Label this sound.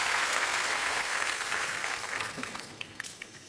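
audience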